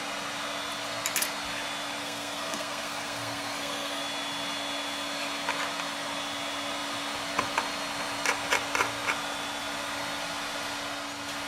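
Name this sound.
screwdriver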